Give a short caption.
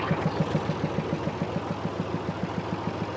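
John Deere 830's two-cylinder diesel engine running with an even, rapid popping beat, its PTO engaged to drive a grain auger.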